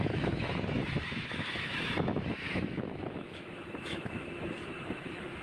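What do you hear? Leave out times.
Wind buffeting the microphone on a moving motorcycle, over the bike's engine and road noise.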